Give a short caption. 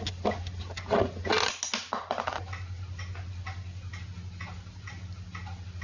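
A flat-blade screwdriver working a pin-in-star security screw out of a plastic housing.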